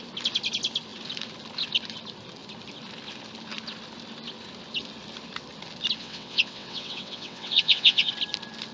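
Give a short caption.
Common redpolls calling.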